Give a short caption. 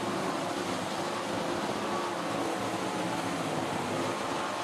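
410 sprint cars' V8 engines racing on a dirt oval, several cars at once making a steady, loud, overlapping engine din.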